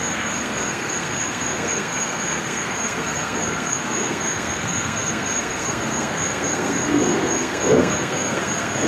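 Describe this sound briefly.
Crickets chirping in a steady, rapid high trill over outdoor background noise.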